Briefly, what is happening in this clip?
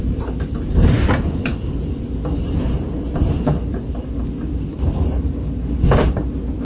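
Scattered small clicks and taps of a screwdriver and a screw being handled and driven into the casing of a sewing machine, with faint handling rustle in between.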